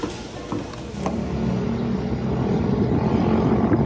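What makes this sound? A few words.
street traffic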